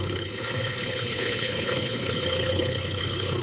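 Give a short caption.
Motorcycle engine running at road speed under a steady rush of wind on a helmet-mounted camera.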